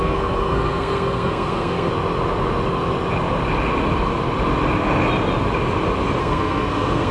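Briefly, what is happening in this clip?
Yamaha Mio scooter under way, heard from a helmet camera: a steady engine drone with heavy wind and road rumble.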